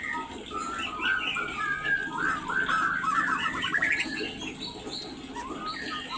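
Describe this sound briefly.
White-rumped shama (murai batu) singing an unbroken run of varied chattering phrases and quick trills.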